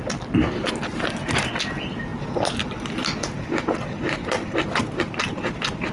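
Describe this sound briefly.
Close-miked crunching and chewing of crisp fried snacks, many sharp irregular crunches with a few louder bites.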